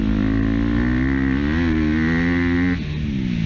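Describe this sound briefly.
Motocross bike engine revving hard, its pitch climbing and dropping again and again as the rider accelerates, shifts and backs off the throttle around the track, heard from the rider's onboard camera.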